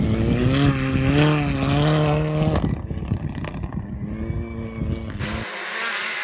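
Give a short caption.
Abarth 124 Rally's turbocharged four-cylinder engine revving up and dropping back through gear changes as the car drives by, in several separate passes.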